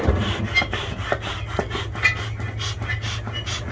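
Bee smoker being worked: rasping puffs and rustle from its bellows, the loudest right at the start, over a steady low rumble of wind on the microphone.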